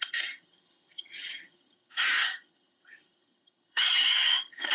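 A woman's breathy sniffs and gasps as she chokes up with emotion mid-sentence: a sharp sniff about two seconds in and a quick run of shaky breaths near the end.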